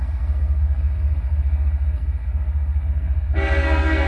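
A locomotive air horn sounds a steady chord of several notes, starting suddenly about three and a half seconds in, over a low steady rumble. It is the horn of a train approaching the grade crossing.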